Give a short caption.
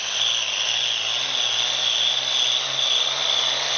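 Turbocharged diesel pulling tractor running flat out under load while dragging a weight-transfer sled, with a steady high whistle over the engine.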